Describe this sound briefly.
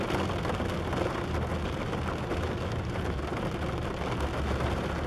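Rain falling steadily on a car's roof and glass, heard from inside the car, with a low hum underneath.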